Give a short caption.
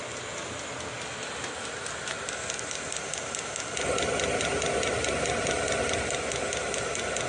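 Vevor 5 kW diesel air heater running, a steady fan-and-burner hum, with its fuel dosing pump ticking fast and evenly as it pumps fuel to the burner.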